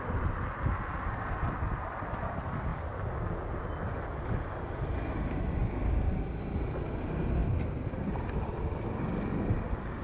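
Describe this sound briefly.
Steady rushing wind and road noise from a moving e-bike ride, with wind buffeting the microphone in a loud, fluttering low rumble.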